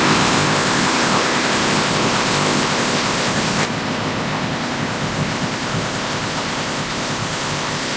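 Steady rushing of a shallow, rocky stream. The sound turns a little softer and duller about three and a half seconds in.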